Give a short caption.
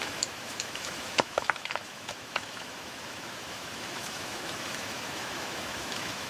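Loose shale scree sliding and clattering under boots and trekking poles on a steep descent: a steady hiss of shifting stones with many sharp clinks of stone on stone.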